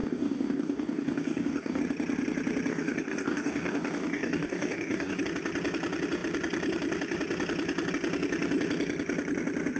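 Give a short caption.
Can-Am Renegade 800-X ATV's V-twin engine through an AAEN Power-Pipe aftermarket exhaust, running steadily.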